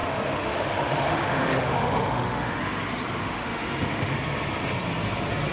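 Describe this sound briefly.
A motor vehicle passing.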